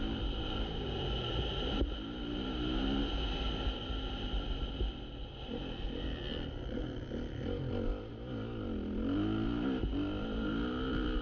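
Honda CRF450 motocross bike's four-stroke single-cylinder engine being ridden hard, its revs rising and falling again and again.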